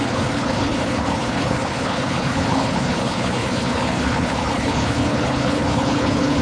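Heavy engine running steadily at a constant pitch, a low hum over broad mechanical noise.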